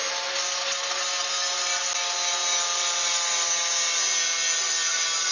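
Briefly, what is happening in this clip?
Angle grinder running at full speed and cutting metal, a steady high whine under a loud grinding hiss.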